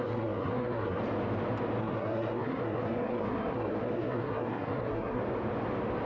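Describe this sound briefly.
Minatomirai Line subway train running through its underground tunnel, heard from inside the carriage: a steady rumble with a constant hum.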